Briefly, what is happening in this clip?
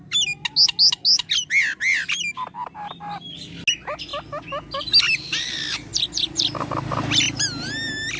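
Myna singing continuously: a rapid, varied run of clear rising and falling whistles mixed with short harsh squawks and chirps, with hardly a pause.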